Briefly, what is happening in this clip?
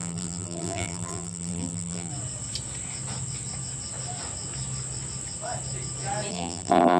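Crickets trilling steadily in the background, a continuous high-pitched pulsing chirp.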